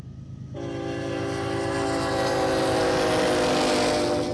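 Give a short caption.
Nathan K5HL five-chime horn on a GE ES44AC locomotive sounding a short blast.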